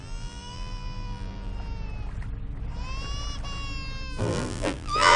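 High-pitched crying wails: one long drawn-out cry of about two and a half seconds, a shorter one after it, then a louder, ragged sobbing cry near the end.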